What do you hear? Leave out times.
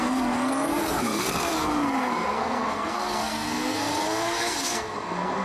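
Drift cars sliding on the track, their engines revving up and down over and over as the drivers hold the slides, with tyres skidding and screeching.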